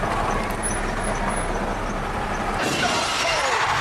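Traffic and engine noise heard from inside a car waiting at an intersection, a steady rumble that brightens and gets a little louder about three seconds in.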